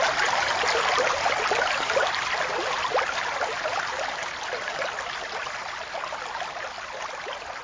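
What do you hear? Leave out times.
Running water, like a brook trickling and splashing, as a steady hiss that fades out gradually until almost nothing is left.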